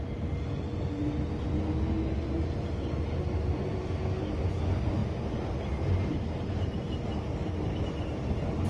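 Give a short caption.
MTR M-Train electric multiple unit running with a steady rumble of wheels on track.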